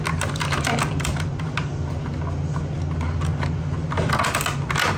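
Clear plastic blister tray clicking and crackling as fingers work a die-cast toy pickup truck out of its moulded slot: a run of light quick clicks in the first couple of seconds, then a louder cluster near the end as it comes free.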